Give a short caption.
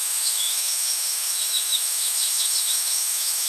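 Forest ambience: small birds chirping and trilling in bouts over a soft steady hiss and a constant high-pitched tone.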